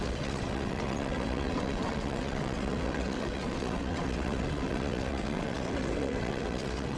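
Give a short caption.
A train's cars rolling past on the rails, with steady loud wheel-on-rail noise and a faint steady high whine above it.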